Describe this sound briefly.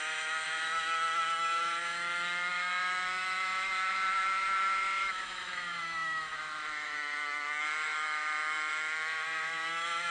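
A 100cc two-stroke kart engine heard from on board, its pitch climbing steadily down the straights.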